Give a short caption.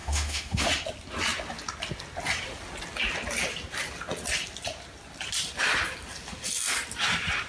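A Doberman chewing and tearing at a whole raw tilapia: irregular wet smacking and crunching bites.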